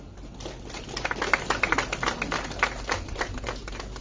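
Scattered clapping from a small audience: an irregular patter of hand claps that starts about half a second in and keeps going.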